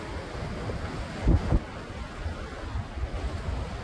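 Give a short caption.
Sea waves washing over a rocky shore with wind gusting on the microphone, a steady rushing noise throughout.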